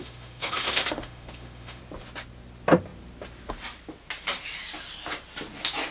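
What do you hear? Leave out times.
Workbench handling noise: irregular clacks and knocks as thin plywood strips and tools are picked up, knocked together and set down on a wooden bench.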